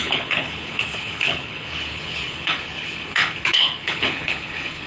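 Spoon stirring and sautéing a mashed potato and vegetable stuffing in a stainless steel pot, clinking and scraping against the metal at irregular moments over a steady low sizzle of the mixture frying.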